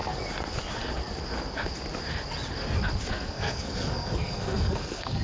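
Insects trilling steadily in one high, unbroken note, over irregular low thuds of footsteps and microphone handling as the walker moves through the grass.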